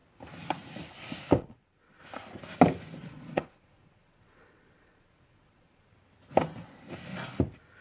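Cardboard Blu-ray box sets being slid out of and back into a row on a wooden shelf: three bouts of scraping and rubbing, each with a few sharp knocks as a box meets the shelf or its neighbours, and quiet between.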